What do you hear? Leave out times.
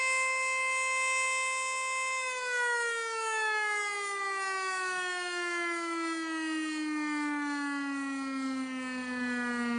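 Federal Signal Eclipse-NH outdoor warning siren sounding the steady Full Alert tone.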